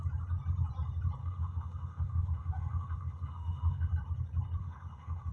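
Low, steady rumble of a city bus's engine and road noise, heard from inside the cabin while the bus moves.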